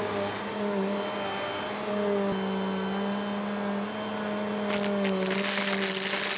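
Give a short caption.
Bissell upright vacuum cleaner running with a steady motor hum.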